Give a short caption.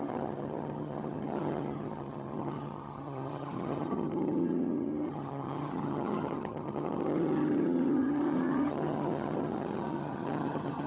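Honda CR500 two-stroke single-cylinder engine, in supermoto trim, being ridden hard: it revs up through the gears again and again, the pitch climbing in each gear and dropping back at each shift.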